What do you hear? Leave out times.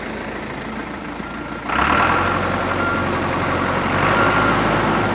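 John Deere 410E backhoe's 4.5-litre four-cylinder diesel engine running.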